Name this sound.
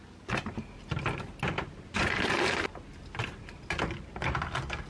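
knife chopping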